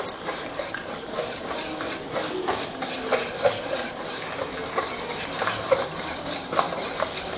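Egg-and-flour batter being beaten by hand in a bowl: faint, irregular clicks and scrapes of the utensil against the bowl.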